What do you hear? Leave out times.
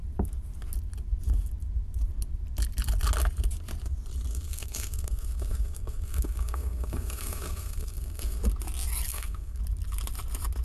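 A 3D puzzle set's packaging being opened by hand: wrapping tearing and crinkling, with scattered clicks and taps. A few sharp knocks stand out.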